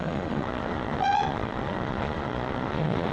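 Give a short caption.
Tatra 815 army trucks driving past, their diesel engines running steadily.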